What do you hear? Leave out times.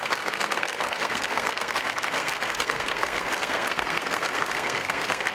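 Audience applauding: dense, steady clapping at an even level.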